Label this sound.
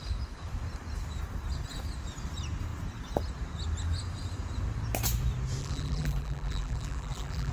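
cricket bat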